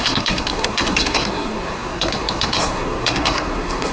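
Computer keyboard typing in quick runs of keystrokes with short pauses between. The keys are typing and then deleting mistyped letters.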